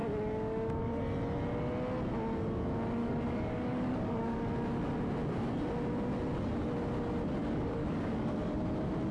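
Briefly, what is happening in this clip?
Kawasaki sportbike engine accelerating hard through the gears.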